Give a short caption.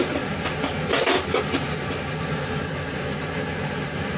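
A few sharp knocks and clicks of kitchen work at the stove over a steady background hum.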